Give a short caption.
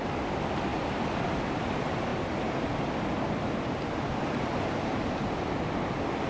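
Ocean surf breaking and washing in over a rocky shore, a steady rush of sea noise.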